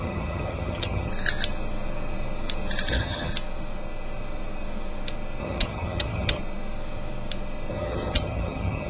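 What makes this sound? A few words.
vape atomizer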